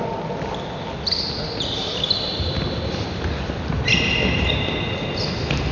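Sports shoes squeaking on a wooden hall floor: a few short, high squeaks, then a longer one about two-thirds of the way in that lasts over a second.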